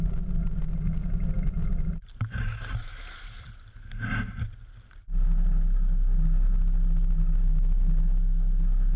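Steady low rumble of a fishing boat's motor heard through the camera on board. It breaks off abruptly three times, with a quieter, more varied stretch in the middle.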